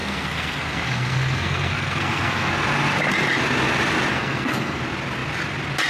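Steady engine and road-traffic noise with a low rumble that swells a little in the middle. A few sharp metallic clicks and knocks come near the end as a truck clutch disc is handled on its pressure plate.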